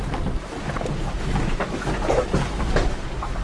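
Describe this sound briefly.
Jeep Patriot 4x4 driving over a rough dirt trail, heard from inside the cabin: a steady low rumble of engine and tyres with frequent small knocks and rattles from the bumpy ride.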